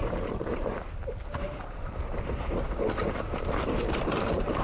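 Trail motorcycle creeping down a steep, slippery dirt descent with the rear wheel dragging: tyres sliding and crunching over loose stones, with many small irregular knocks over the low sound of the engine.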